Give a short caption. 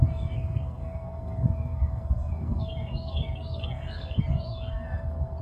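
Songbird singing: two bouts of rapid chirping notes, with a run of quick down-slurred whistles between them.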